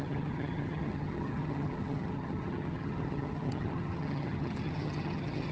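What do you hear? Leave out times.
Steady road noise of a car driving, heard from inside the cabin: an even low rumble of engine and tyres on a wet road.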